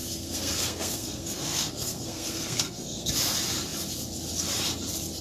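Gloved hands kneading dry fine bulgur mixed with paste in a stainless steel bowl: a faint rustling and scraping of grains against the metal, swelling about once a second with each push of the hands.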